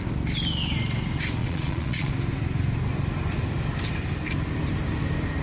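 A steady low rumble, with a few sharp high clicks and one short squeak that falls in pitch about half a second in.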